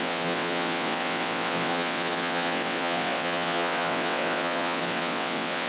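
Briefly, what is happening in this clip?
Several swimmers splashing with freestyle kicks and arm strokes in a race, a steady, dense wash of churning water.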